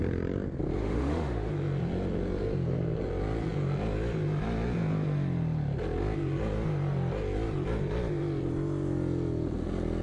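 Motorcycle engine under the rider, revving up and down so that its pitch rises and falls several times, over a steady rush of riding noise.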